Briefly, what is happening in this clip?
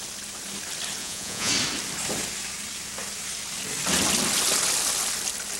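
Water from a Newcomen atmospheric engine's mine pump gushing out of a spout and splashing into a trough. It comes in repeated surges with each lift of the pump, and there are a few sharp knocks.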